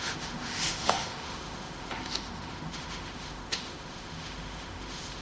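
Paper rustling and soft handling knocks as a hardcover picture book is moved and its pages turned, with a sharp tick about a second in and a few lighter ticks after.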